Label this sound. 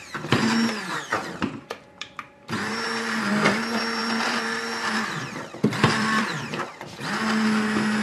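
stick blender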